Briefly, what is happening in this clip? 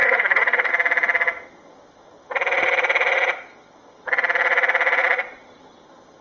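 Canyon tree frogs calling, males' mating calls.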